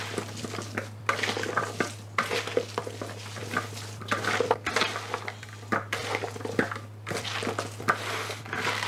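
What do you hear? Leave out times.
Fresh mustard greens and cut vegetables being tossed and squeezed by hand with chili powder seasoning in a large plastic basin: a continuous irregular rustling, squishing and crunching of the leaves and stalks, with light knocks against the basin.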